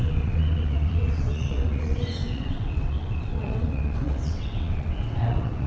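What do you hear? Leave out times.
Birds chirping, with many short high notes throughout, over a steady low rumble.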